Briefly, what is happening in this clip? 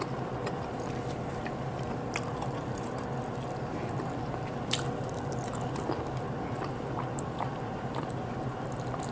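Close-miked eating sounds: chewing and mouth smacks as chicken stew and boiled cocoyam are eaten by hand, heard as scattered small clicks over a steady low background hum.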